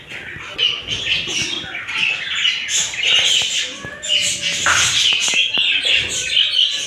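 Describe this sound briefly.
Small birds chirping and chattering without pause, many quick high notes overlapping, with a few knocks in between.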